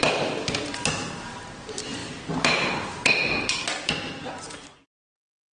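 A hammer tapping a metal chisel through a large leather shadow-puppet figure laid on a work block: about seven sharp, uneven strikes, each with a short metallic ring, several in quick succession near three and a half seconds in. The sound cuts off about four and a half seconds in.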